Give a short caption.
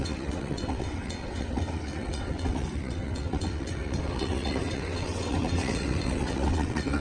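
BNSF double-stack intermodal freight train rolling past, a steady rumble of its container well cars' steel wheels running over the rails.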